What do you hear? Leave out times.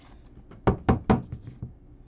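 Trading cards being handled over a table mat: faint rustling and light clicks.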